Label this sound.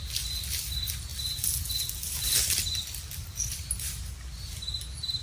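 insect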